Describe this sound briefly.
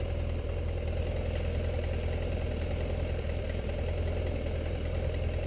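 Vehicle engine running steadily while riding slowly, with low rumble on the camera microphone.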